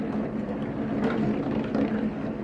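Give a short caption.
Marbles rolling along the poster-board track of a balsa-wood marble roller coaster, a continuous rolling rumble through the wooden frame.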